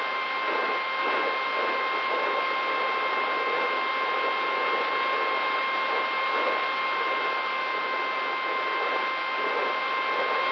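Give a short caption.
Brushless motor (DYS Fire 2206 2300KV) and propeller of an FPV flying wing in flight, heard from the onboard camera: a steady high whine at constant throttle over a rough rushing noise.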